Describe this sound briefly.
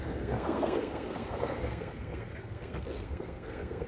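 Wind buffeting the microphone as a low rumble, with sea water washing in soft surges.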